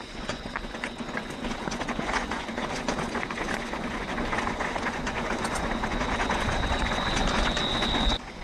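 Bicycle rolling over a rough dirt trail: continuous tyre noise with many small clicks and rattles from the bike. It grows louder and drops off sharply near the end.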